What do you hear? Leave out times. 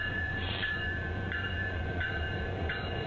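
Norfolk Southern diesel freight locomotives passing close by at a grade crossing, their engines rumbling steadily.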